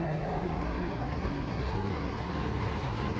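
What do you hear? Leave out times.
Honda GX270 270cc single-cylinder four-stroke engine of a go-kart running hard, heard onboard, its pitch rising and falling as the kart speeds up on the straights and slows for the corners.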